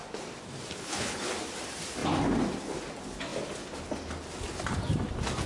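Doors being worked: a metal lift door pushed open, then a heavier door thud about two seconds in and a few sharp latch-like clicks near the end, with footsteps.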